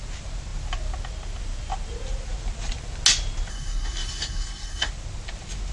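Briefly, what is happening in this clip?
Irregular light clicks and taps of a metal hex key and screws against the plastic starter cover of a Keil KL6050 gasoline chainsaw as the cover's four screws are undone.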